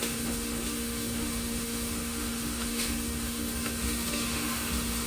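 Food frying in a small pan, a steady sizzle over a steady low hum, with a couple of faint clicks from the spatula.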